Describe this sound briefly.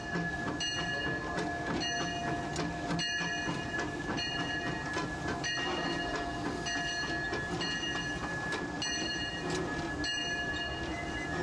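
Steam locomotive heard from inside its cab, running slowly as it pulls into a station.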